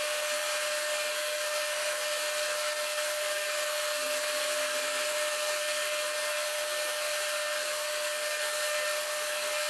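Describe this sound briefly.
Benchtop woodworking machine running with a steady whine over a hiss while a wooden dowel is worked against it, shaping the dowel's tip to a point.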